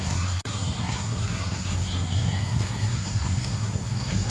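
Outdoor forest ambience: a steady low rumble under a constant high-pitched whine, with short faint chirps scattered through it. The sound cuts out for an instant about half a second in.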